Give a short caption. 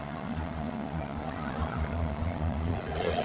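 Diesel freight locomotives, a Ferromex EMD SD70ACe leading BNSF GE C44-9Ws, rolling slowly past with a steady deep engine rumble and the sound of steel wheels on rail.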